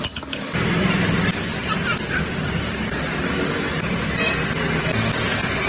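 Steady low rumble of street traffic with faint background voices. A few sharp clicks of a steel spoon against a steel mixing bowl come right at the start.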